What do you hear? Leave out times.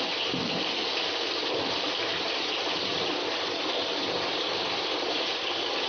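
Steady rushing noise of running water.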